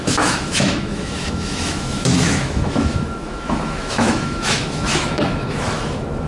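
About five sharp knocks and bumps inside a small metal-and-glass elevator cab, the loudest about two seconds in, over a faint steady tone.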